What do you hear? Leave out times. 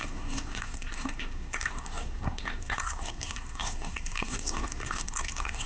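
Crunchy bite into a deep-fried rice cake (tteok) stick close to the microphone.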